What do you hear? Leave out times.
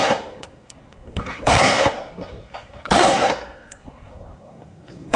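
Heckler & Koch P2000 pistol firing single shots at a practical-shooting stage. There are about fifteen sharp reports.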